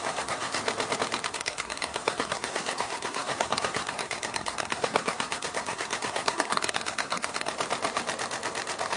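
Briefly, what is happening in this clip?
Richpeace CNC pattern sewing machine stitching a quilted pattern into leather seat material, its needle running in a fast, even rhythm.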